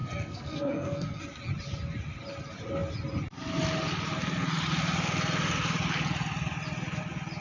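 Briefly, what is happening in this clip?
Highway traffic.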